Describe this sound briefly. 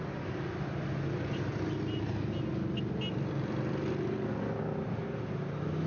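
A steady stream of motorcycles riding past one after another, their engines running in an unbroken mix whose pitch rises and falls as each bike goes by.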